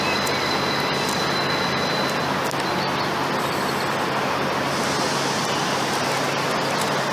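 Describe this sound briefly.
A train's steady low hum and rumble.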